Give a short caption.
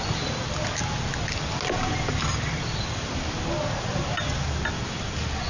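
Kitchen handling sounds over a steady low background rumble.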